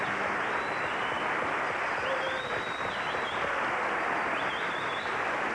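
Studio audience applauding steadily, with a few high whistles rising out of the clapping.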